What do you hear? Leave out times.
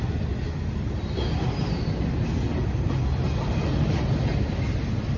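Double-stack container well cars of a freight train rolling past close by.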